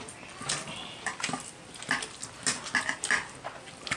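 Eating rice by hand from a steel plate: short, irregular wet clicks and smacks, about eight in four seconds.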